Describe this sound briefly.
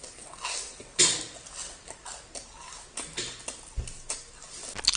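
Biting and chewing a deep-fried red bean paste bun, its crisp crumb-topped crust crackling and crunching between the teeth.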